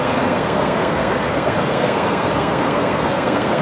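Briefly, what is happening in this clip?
Mountain creek rushing over rocks.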